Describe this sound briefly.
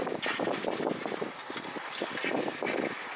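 Indistinct voices talking in irregular bursts.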